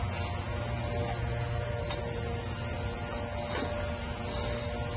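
A steady low hum, with a light click at the start and another about four seconds in.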